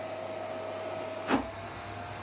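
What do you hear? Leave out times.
Vacuum cleaner running steadily with a high motor whine, sucking down feathers and the shredded fabric of a down jacket through its hose.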